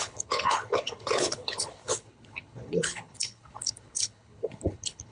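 Close-miked eating sounds: irregular chewing, crunches and clicks as a metal spoon digs into a boiled ostrich egg.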